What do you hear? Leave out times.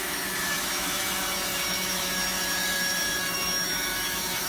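Vector Revolution 180 CNC contour edgebander running: a steady machine hum with a thin, high whine held above it.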